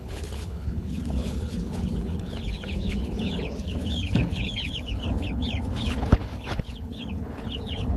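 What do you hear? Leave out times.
A flock of young chickens peeping and cheeping.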